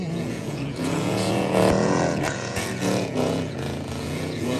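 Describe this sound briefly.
Toyota 3UZ V8 in a sedan revving hard, rising and falling again and again as the car spins donuts, with tyres squealing under wheelspin.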